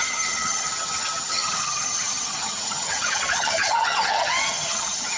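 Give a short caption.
Birdsong ambience: repeated short trills and whistling calls over a steady high-pitched buzz that pulses regularly.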